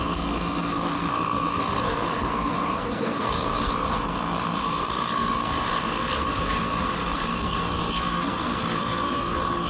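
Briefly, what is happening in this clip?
Airbrush spraying paint: a steady hiss of air over the continuous buzzing hum of its small compressor motor.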